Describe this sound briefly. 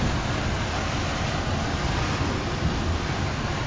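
Steady rush of air over an engineless glider in flight, heard from inside the cockpit as it comes in low to land.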